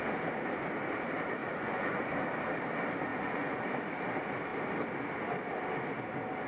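Pakistan Railways passenger coaches rushing past at speed at close range: a steady, loud rush of wheels running on the rails.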